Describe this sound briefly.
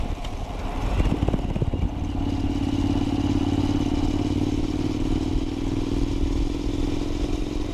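Honda NC700X's parallel-twin engine running through an MX Moriwaki aftermarket exhaust, heard close to the muffler while riding.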